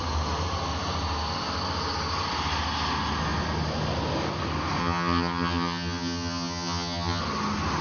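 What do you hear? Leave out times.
Coupled X 72500 (XTER) diesel railcars running.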